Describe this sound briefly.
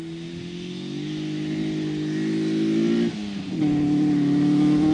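Opel Corsa rally car's engine approaching at speed on gravel, growing louder.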